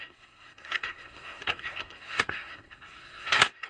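Hands rubbing back and forth over the plastic base of a Stampin' Up Color Caddy to set its adhesive non-skid pad: about five scraping strokes roughly a second apart, the last and loudest near the end.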